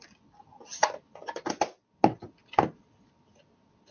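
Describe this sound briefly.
Sharp taps and clicks of plastic crafting supplies being handled and set down on a desk: a clear acrylic stamp block and a plastic ink pad case.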